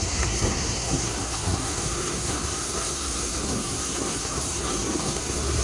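A ZMAJ 170RM combine harvester running steadily while its unloading auger pours shelled corn into a trailer: a low engine rumble with an even hiss over it.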